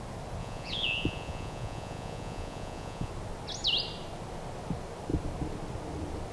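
A songbird gives two short, sharply slurred whistled calls, about half a second in and again about three and a half seconds in. Underneath are steady low background noise and scattered soft knocks and rustles.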